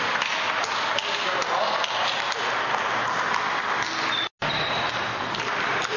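Table tennis balls being struck by rubber paddles and bouncing on the table in fast rallies: a quick run of sharp clicks over the din of a busy hall. The sound drops out briefly about four and a half seconds in.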